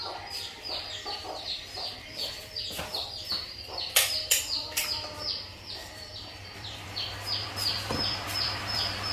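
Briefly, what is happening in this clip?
Birds chirping in a quick, steady run of short, high, falling notes, with a few sharp knocks in between.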